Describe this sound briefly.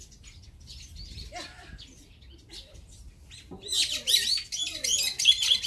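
Small wild songbirds chirping.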